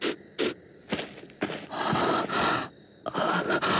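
A character's heavy breathing, voice-acted: four quick short breaths, then longer drawn-out breaths in the second half.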